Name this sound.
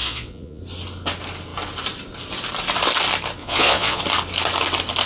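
newspaper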